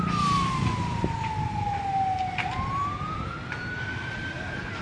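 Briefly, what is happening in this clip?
An emergency vehicle's siren wailing slowly: each cycle jumps up in pitch, climbs a little.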